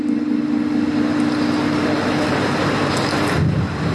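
A qari's Quran recitation: one long, steady low note is held and breaks off about three and a half seconds in. A steady hiss sounds behind it.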